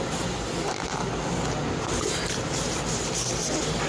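Pages of a thick paperback book being leafed through by hand: soft paper rubbing and rustling, with a few brief crisp page flicks.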